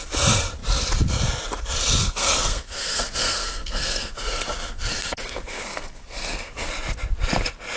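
A trail runner panting hard in a steady rhythm, about two breaths a second, with running footfalls on a dirt trail.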